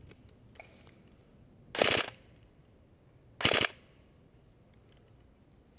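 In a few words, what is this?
airsoft gun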